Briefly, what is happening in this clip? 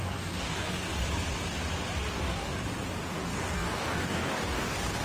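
Steady rush of small waves washing onto a sandy beach, with wind on the microphone.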